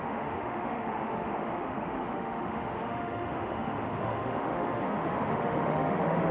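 Car engine running at idle. About two-thirds of the way through, another engine's note comes in and grows steadily louder, rising slightly in pitch, as a car approaches.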